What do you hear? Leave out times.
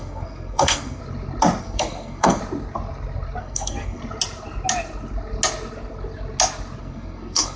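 Hammers striking nails into wooden concrete formwork.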